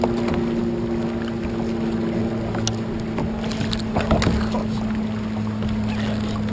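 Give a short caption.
Water splashing at the side of a kayak and scattered knocks of tackle and hull being handled as a fish is pulled alongside, over a steady low hum.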